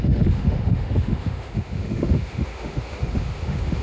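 Wind buffeting a handheld camera's microphone: an uneven, gusty rumble that eases a little about halfway through.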